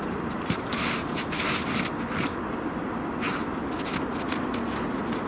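Golden retriever's paws and snout scuffing and crunching in snow: an irregular run of short, dry scrapes.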